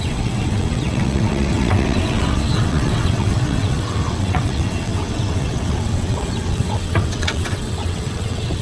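Outdoor street ambience: a steady low rumble of traffic, with a few sharp light clicks and knocks scattered through it.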